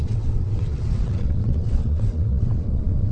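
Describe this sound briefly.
Steady low rumble of a car driving slowly, heard from inside the cabin, with a few faint ticks.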